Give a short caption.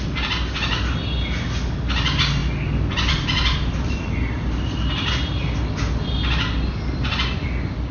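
Red-vented bulbul nestlings begging with short, high chirping calls in irregular bursts.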